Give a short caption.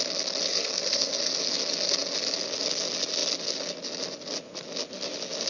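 Wind and rain noise from a city webcam's live stream, played back through a tablet's small speaker.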